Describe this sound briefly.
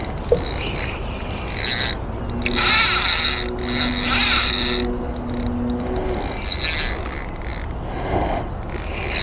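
Fishing reel being wound in several short bursts, with scattered clicks.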